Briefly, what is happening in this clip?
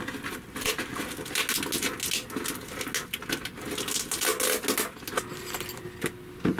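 Scissors snipping and slicing through clear packing tape on a cardboard box, with the tape tearing and the cardboard crackling and rustling as the box is worked open. Irregular snips and crackles come in clusters.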